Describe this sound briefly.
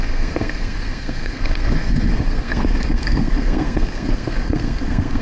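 Mountain bike riding fast over a rough dirt singletrack: tyre noise and frequent small clicks and rattles from the bike over bumps.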